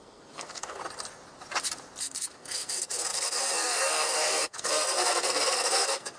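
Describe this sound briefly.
Hands working small wooden blocks at a workbench: scraping and rubbing of wood, with scattered knocks and clicks as pieces are handled and set down.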